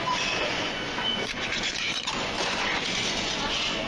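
A one-euro coin fed into a beer vending machine's coin slot, clattering through the coin mechanism in a few sharp clicks about one and a half seconds in, over steady background noise.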